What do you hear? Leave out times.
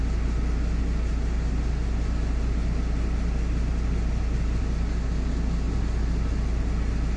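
Steady machinery noise with a deep low rumble: tractor and John Deere 9500 combine engines running while the combine's unloading auger pours shelled corn into a dump box.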